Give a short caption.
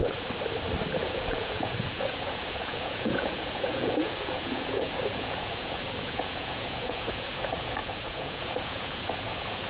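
Underwater sound picked up by the camera housing.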